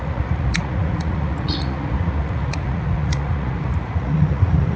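Outdoor backyard ambience: a steady low rumble, with several brief, high bird chirps scattered through it.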